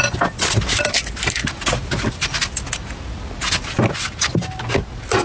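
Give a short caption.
Clinks and knocks of a glass mixing bowl and small dishes being set down and ingredients added.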